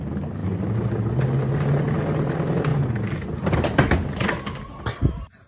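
Large upright cat exercise wheel rolling with a low rumble as a cat runs inside it, with a few sharp knocks about three and a half seconds in. The rumble fades, then stops abruptly.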